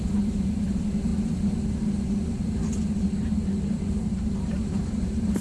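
Steady low rumble of an Airbus A320's jet engines and airframe at taxi power, heard from inside the cabin, with a low hum running under it. A sharp click comes near the end.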